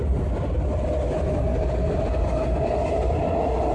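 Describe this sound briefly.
Washington Metro subway train heard from inside the car as it pulls out of a station and picks up speed: a steady rumble of wheels on the track.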